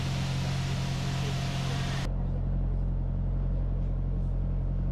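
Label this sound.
bus engine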